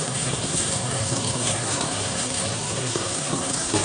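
Steady fizzing hiss of fine gas bubbles rising through water in a plastic bottle as the water is split into hydrogen and oxygen by electrolysis. A low steady hum runs underneath, and there is a soft knock near the end.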